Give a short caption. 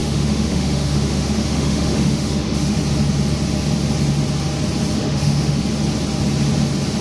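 Automatic lacquer spraying machine running in its booth.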